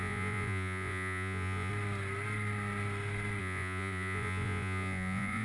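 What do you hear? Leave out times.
Polaris Pro RMK snowmobile's two-stroke engine running steadily under load while side-hilling, its pitch wavering slightly.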